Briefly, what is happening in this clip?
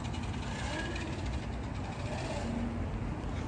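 Outdoor background: a steady low rumble, with faint voices of people talking in the background.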